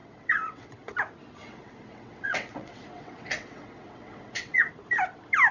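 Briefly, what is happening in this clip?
Young puppy whimpering.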